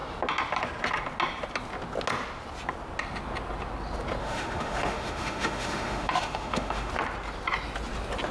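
Irregular clicks and light knocks of plastic hose connectors and intake-duct parts being unclipped and handled by hand in an engine bay.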